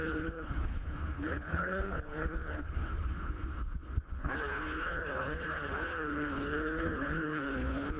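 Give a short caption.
Motocross dirt bike engine revving up and falling off again and again as the rider works the throttle around the track, with a couple of brief cut-offs, heard from a helmet-mounted camera.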